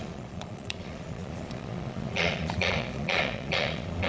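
Hands pressing soft playdough into a plastic star-shaped cutter on a tile floor: a light tap at the start, then about five short, soft scuffs roughly two a second in the second half.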